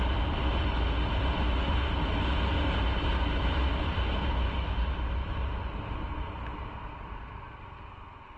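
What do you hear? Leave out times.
Motorcycle riding, with engine rumble and wind and road noise on the on-board microphone.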